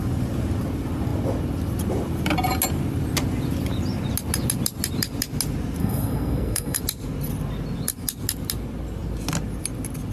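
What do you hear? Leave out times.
Metal parts of a taken-apart angle grinder's motor.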